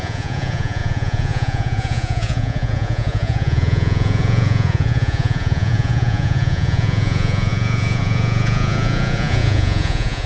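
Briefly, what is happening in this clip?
Motorcycle engine running as the bike rides slowly over loose sand, its pitch rising and falling with the throttle.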